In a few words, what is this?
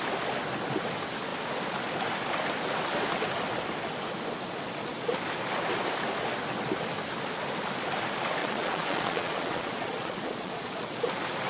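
waves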